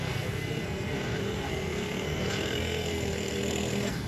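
Road traffic noise, with a motor vehicle engine running close by as a steady hum that stops sharply about four seconds in.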